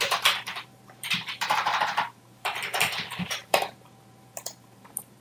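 Typing on a computer keyboard in three quick runs of keystrokes, stopping about three and a half seconds in, then a few single faint clicks.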